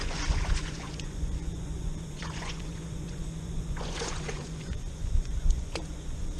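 Low rumble of wind and water around a kayak, with a faint steady hum that stops about four and a half seconds in and a few short knocks, while a fish is played on rod and line.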